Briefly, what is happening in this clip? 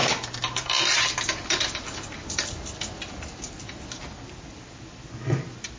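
Small steel bolts and washers clinking and jingling as chrome bolts are handled and fitted into a Harley-Davidson Evo engine crankcase.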